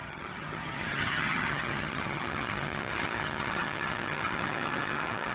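Intermodal freight train rolling past: the rumble and hiss of its wheels on the rails grow steadily louder as the locomotive and then the long line of container and trailer wagons go by.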